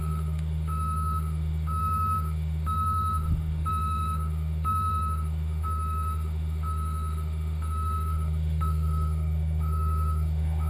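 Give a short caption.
A vehicle's reversing alarm beeping at an even, steady pace, over the steady low hum of a truck engine running.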